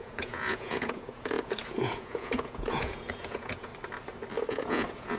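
Irregular small clicks, knocks and brief scrapes of a screwdriver and hand working a plastic drive coupler as it is screwed onto and tightened on a mixer grinder's motor shaft.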